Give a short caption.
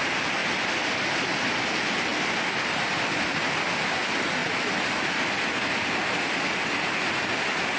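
Waterfall: water falling down a rock face in many strands, a loud, steady rush.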